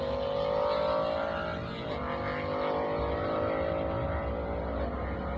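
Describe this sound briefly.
Ford F-150's 5.0 V8 idling at the drag strip starting line.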